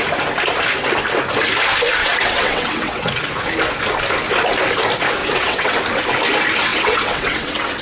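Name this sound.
water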